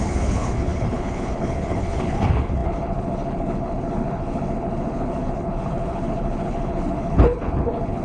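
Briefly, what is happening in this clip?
Running sound inside a JR West 201 series electric train's motor car: steady wheel-on-rail rumble.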